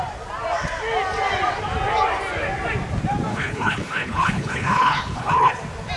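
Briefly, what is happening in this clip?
Many men shouting and calling over one another as rugby forwards maul from a lineout, with wind rumbling on the microphone.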